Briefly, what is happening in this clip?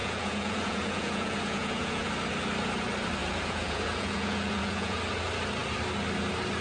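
A 1997 Daihatsu Hijet S110P kei truck's small three-cylinder engine idling steadily.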